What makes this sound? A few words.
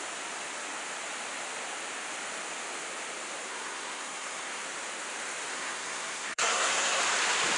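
waterfall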